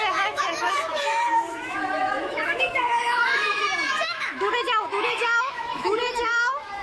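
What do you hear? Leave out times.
A crowd of schoolchildren shouting and chattering excitedly all at once, many high voices overlapping.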